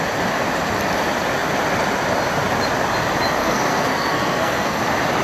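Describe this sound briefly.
Steady rushing of a shallow river riffle, water running fast over rocks.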